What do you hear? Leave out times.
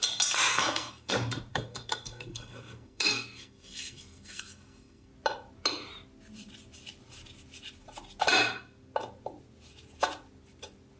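Irregular metal-on-metal clinks, scrapes and knocks as a rusty antique lamp is taken apart by hand: a thumb screw worked loose and a screwdriver turning out screws from a corroded plate, with louder bursts of clatter now and then.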